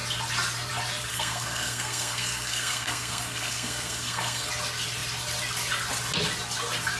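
Aquarium water circulating steadily with a low, steady pump hum beneath it. A single sharp knock about six seconds in.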